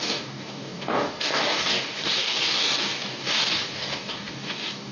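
Plastic and foam packing material rustling and crinkling as it is handled and pulled out of the laptop box, in irregular bursts, with one sharp knock about half a second in.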